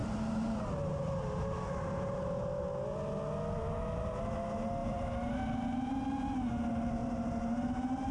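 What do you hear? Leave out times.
Onboard audio of a 5-inch FPV quadcopter in flight: its brushless motors and propellers give a steady buzzing whine whose pitch rises and falls with throttle, over a rush of wind and prop wash.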